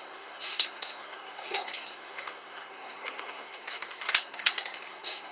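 Aerosol spray paint can spraying a green base coat in several short hissing bursts, each under half a second, with light metallic clicks between them from the can's mixing ball as the can is shaken.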